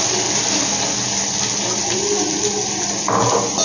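Diced carrots sizzling in hot oil and ginger-garlic paste in a kadai while a steel spatula stirs them. Near the end the spatula scrapes, then knocks against the pan with a short metallic ring.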